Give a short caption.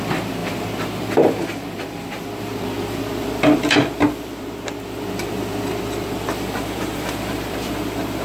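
Wooden hive parts and a metal hive tool knocking and clunking as frames and boards are handled in a wooden hive box. There are scattered sharp knocks.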